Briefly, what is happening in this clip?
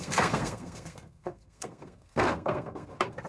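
Lengths of wood stock being shuffled on an overhead shelf: irregular knocks, thunks and sliding scrapes as pieces are pulled out and pushed back.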